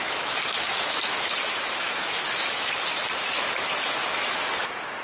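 Trail-camera recording of a steady hiss with scattered faint ticks. The hiss gets louder under half a second in and falls back shortly before the end.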